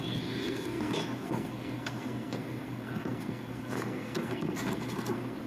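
Soldering iron tip clicking and scraping lightly on a TV circuit board as a small surface-mount resistor is desoldered, with scattered faint clicks over a low steady hum.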